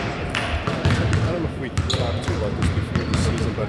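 Basketballs bouncing on a hardwood gym floor, irregular thuds in a large gym, with players' voices in the background.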